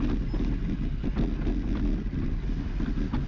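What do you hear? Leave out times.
A mountain bike ridden over rough trail: a steady rumble of tyres on dirt with a constant rapid clatter and rattle of the bike.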